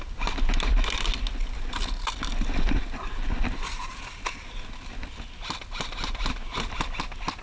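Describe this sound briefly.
Airsoft rifles firing rapid automatic bursts of BBs.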